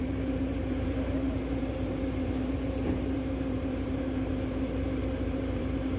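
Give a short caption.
Komatsu long-reach excavator's diesel engine running at a steady pitch, a constant hum that doesn't rise or fall.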